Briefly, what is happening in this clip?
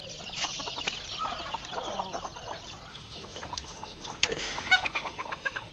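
Chickens clucking faintly, with scattered light clicks and rustles.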